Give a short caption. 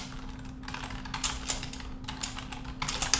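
Typing on a computer keyboard: a run of quick, irregular keystrokes, with a steady low hum underneath.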